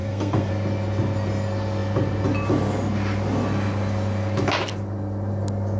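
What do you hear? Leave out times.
Potter's wheel motor running with a steady low hum while a clay goblet is shaped on the spinning wheel head, with a few light knocks.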